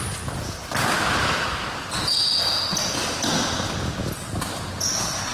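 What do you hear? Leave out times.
Badminton rally in a hall.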